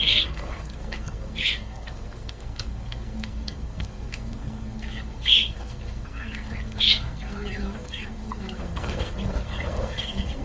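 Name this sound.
budgerigar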